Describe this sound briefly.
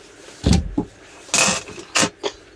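Light metal clinks, knocks and rustling from hands handling hoses, hose clamps and tools while fitting a silicone coolant hose to a motorcycle.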